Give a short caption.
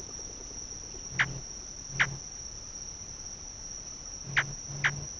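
A steady, high-pitched chorus of crickets trilling without a break.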